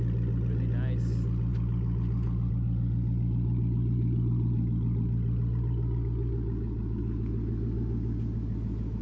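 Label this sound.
car engine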